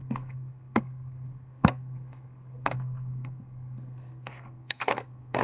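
Wire cutters snipping and stripping a two-core red-and-black cable: a string of sharp clicks and snaps, with a short rasping scrape just before the end, the loudest sound. A low steady hum runs underneath.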